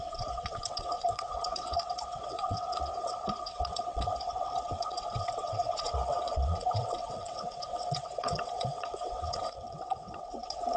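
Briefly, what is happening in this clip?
Underwater sound picked up by an Insta360 X3 sealed in its dive case: muffled water noise with a steady two-note hum, scattered small clicks and crackles, and uneven low rumbles.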